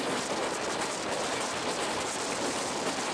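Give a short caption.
Wheels of a moving passenger train running on the rails, heard on board: a steady rushing noise with faint rapid clatter and no change in pace.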